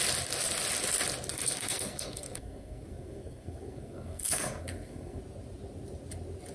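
Cellophane flower wrapping crinkling as it is handled for about three seconds, then a single sharp snip of scissors cutting through a flower stem a little after four seconds in.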